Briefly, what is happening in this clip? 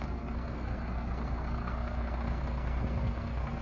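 A 2006 Iveco Trakker AD260T3 truck's diesel engine idling steadily with a low hum.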